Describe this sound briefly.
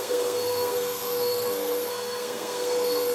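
Helix Turbo upright vacuum running on carpet with a steady motor whine, its sound swelling and dipping as it is pushed back and forth.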